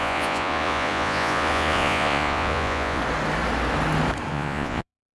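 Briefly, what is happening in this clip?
Road traffic noise.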